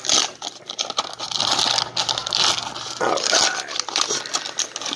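Foil wrapper of a 1995 Upper Deck SP Motorsports card pack crinkling and tearing as it is opened by hand, with the cards inside being handled. The sound comes in irregular crackly bursts.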